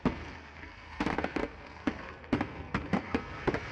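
Aerial fireworks bursting: a rapid, uneven series of sharp bangs, one early, then clusters of bangs in quick succession from about a second in, over a steady rumble.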